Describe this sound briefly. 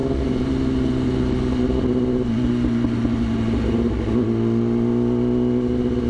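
Kawasaki ZX-10R's inline-four engine running steadily under light throttle, its pitch rising and falling gently with small throttle changes.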